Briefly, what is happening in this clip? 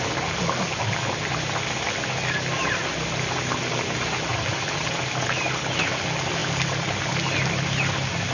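Domestic chickens calling nearby.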